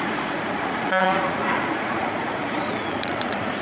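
A single short vehicle horn toot about a second in, over steady street traffic noise. A few faint high clicks follow near the end.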